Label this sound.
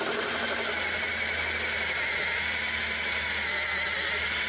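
drill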